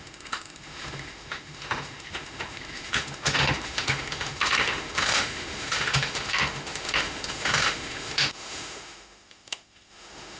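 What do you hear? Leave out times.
Irregular mechanical clicking and rattling from a bicycle's rear drivetrain, a chain turning the wheel on a SRAM Spectro S7 seven-speed internal gear hub.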